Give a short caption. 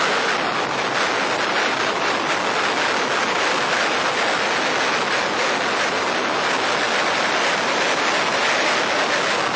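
Factory Five Racing roadster's engine running hard at race pace, heard from the open cockpit under loud, steady wind rush buffeting the microphone.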